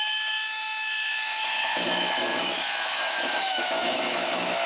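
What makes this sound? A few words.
vacuum motor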